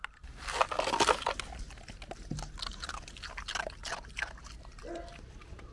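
Dogs licking, biting and crunching on broken sheets of ice from a frozen paddling pool, with sharp clicks and cracks of the ice. The crackling is loudest about half a second in.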